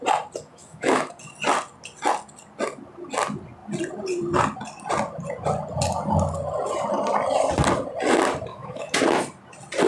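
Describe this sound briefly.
Refrozen powdery ice being bitten and chewed close to the microphone.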